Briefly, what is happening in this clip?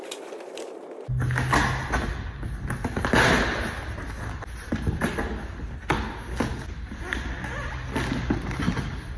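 A cardboard shipping carton being opened by hand: flaps rustling and scraping, a heavy inner box sliding against the cardboard, and scattered knocks.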